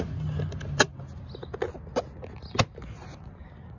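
The plastic lens and housing of a Mazda 6 door courtesy light being handled and pressed back into the door trim, giving a series of sharp plastic clicks and snaps. The loudest snap comes about a second in.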